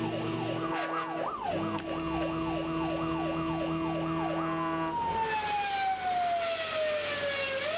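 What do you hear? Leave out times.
Fire engine's siren heard from inside the cab on an emergency run.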